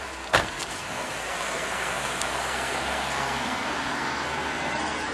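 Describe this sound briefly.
Electric narrow-gauge railcar of the Bex–Villars–Bretaye railway approaching and passing on street track.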